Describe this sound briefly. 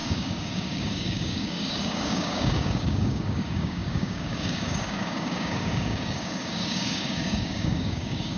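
Airbus H145 helicopter running on the ground, its twin turboshaft engines giving a steady turbine whine under the swish of the turning main rotor.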